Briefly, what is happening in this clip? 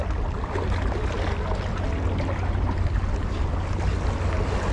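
Wind buffeting the microphone with a steady low rumble, over small waves washing against shoreline rocks.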